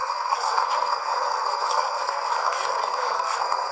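Steady radio static: an even hiss centred in the midrange, a little louder than the speech around it, with faint steady high-pitched whistles.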